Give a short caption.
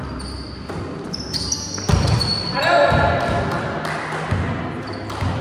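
Volleyball rally in a large gym: the ball is struck several times.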